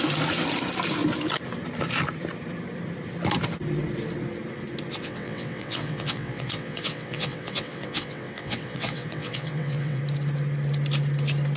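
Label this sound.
vegetable peeler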